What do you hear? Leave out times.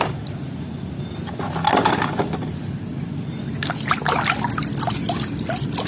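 A hand swishing and sloshing water in a plastic tub.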